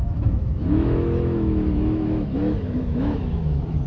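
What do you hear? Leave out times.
Off-road race truck's engine running hard over a steady low rumble, its pitch rising and falling as the throttle changes.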